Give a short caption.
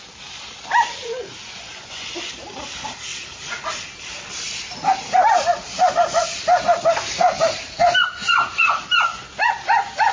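Dogs barking in quick, high-pitched barks.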